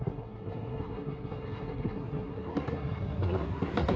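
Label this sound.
train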